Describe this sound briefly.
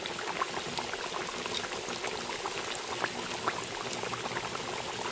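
Taro sticks deep-frying in hot oil in a wok: a steady sizzle and bubbling that slowly grows louder as more sticks go into the oil. A few sharp clicks and taps stand out now and then.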